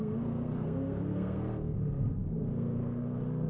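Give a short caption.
Ford Mustang GT's 5.0 L Coyote V8 with a dump exhaust, heard from inside the cabin.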